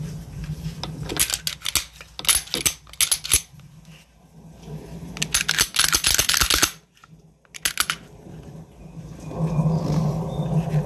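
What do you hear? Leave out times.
Sharp metallic clicks and rattles of a Sig Sauer P365 pistol being handled, its slide worked by hand, coming in short groups.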